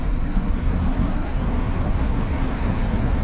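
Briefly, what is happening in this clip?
Steady low rumble of tyre and engine noise heard from inside a vehicle's cabin at highway speed.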